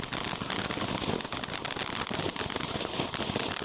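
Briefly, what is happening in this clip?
Ground-effect firework fountains spraying sparks with a steady hiss.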